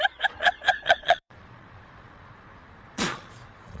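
A cat giving a fast run of short, high-pitched cries, about six a second, each rising and falling in pitch, that stops abruptly just over a second in. A single quick falling sweep follows about three seconds in.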